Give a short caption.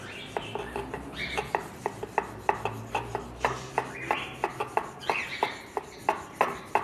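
A garlic clove being ground between two stones in a bowl of water.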